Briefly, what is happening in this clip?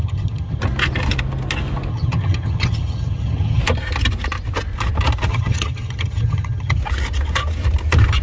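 Plastic interior trim of a car's center console clicking, knocking and rattling as it is handled and pried loose around the gear shifter, with scattered sharp clicks.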